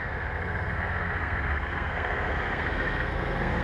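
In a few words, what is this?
tractor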